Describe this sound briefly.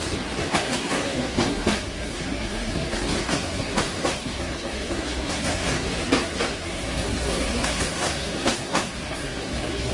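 Bogie of a double-decker passenger coach running at speed: a steady rumble of wheels on rail, broken by frequent sharp clicks and knocks as the wheels cross rail joints. It is heard from the coach's vestibule with the outer door open.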